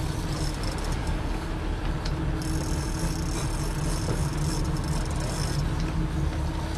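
Boat engine running steadily under wind and water rush, with a big-game fishing reel's drag buzzing as a hooked yellowfin tuna runs line off it, strongest from about two and a half to five and a half seconds in.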